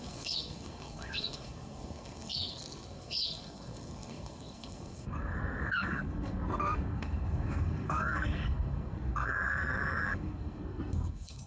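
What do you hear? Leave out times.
Cockatiels calling.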